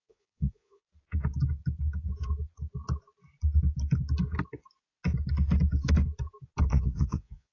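Computer keyboard being typed on: a single click, then four quick runs of keystrokes with short pauses between them, as an email address and password are entered into a login form.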